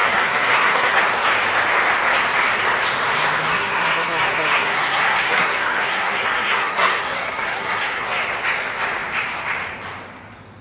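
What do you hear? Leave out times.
A small audience applauding.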